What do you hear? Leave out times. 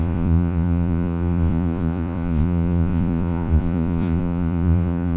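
Jet airliner cabin noise during taxi, heard from inside the cabin.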